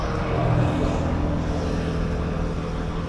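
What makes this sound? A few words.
engine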